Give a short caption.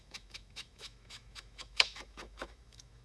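Hands handling and rubbing paper and card stock with craft tools: scattered taps, scrapes and rustles.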